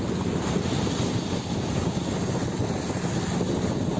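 Fishing boat's engine running steadily at cruising speed with a fast, even thrum, over a rush of wind and sea spray.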